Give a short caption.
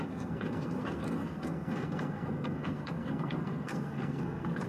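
Close-up chewing of crispy pizza: small wet clicks and crunches from the mouth, irregular and scattered, over a steady low hum inside the car cabin.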